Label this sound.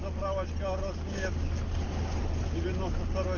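car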